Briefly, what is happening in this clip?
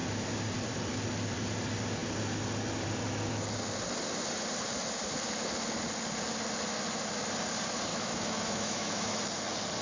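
Combine harvester with a stripper header, its engine and machinery running steadily while harvesting wheat, a steady hum under a broad hiss. The sound changes abruptly a few times along the way.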